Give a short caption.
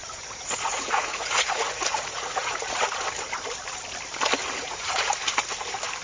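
Shallow rocky stream running.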